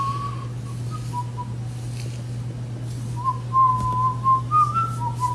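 A man whistling a short tune through pursed lips: a few notes at first, a pause, then a quicker run of notes from about three and a half seconds in that climbs and falls back. A steady low hum lies underneath.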